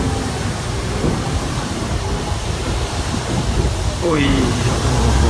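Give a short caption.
Vehicle engine running low and steady as it creeps along a rough gravel mountain road, heard from inside the cabin.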